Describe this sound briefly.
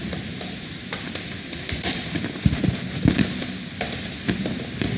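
Slow, irregular keystrokes on a computer keyboard: scattered single clicks, some louder than others.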